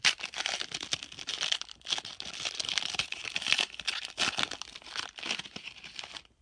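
Plastic trading-card pack wrapper crinkling and tearing as the pack is opened by hand, a dense crackle that stops abruptly near the end.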